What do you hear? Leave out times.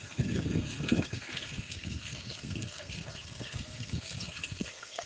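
Water running from an outdoor tap into a tub, with irregular splashing as fish pieces are rinsed by hand in a steel bowl of water.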